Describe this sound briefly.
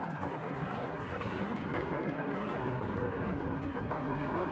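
Diesel engines of two Cat high-reach demolition excavators running steadily under load.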